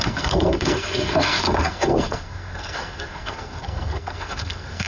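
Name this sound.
paper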